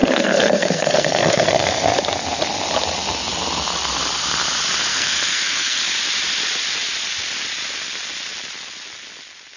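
Cold beer pouring into a glass: the stream splashes with a rising tone for the first two or three seconds, then stops. The foam head then fizzes with a steady hiss that slowly fades away near the end.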